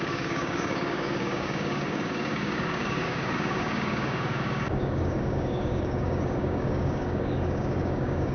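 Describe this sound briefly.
Outdoor ambience: small birds chirping, with a fast, buzzy repeated call, over the low hum of an engine rising and falling like a passing vehicle.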